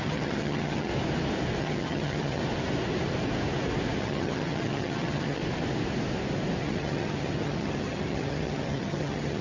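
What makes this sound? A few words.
river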